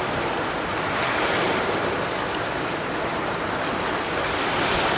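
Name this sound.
waves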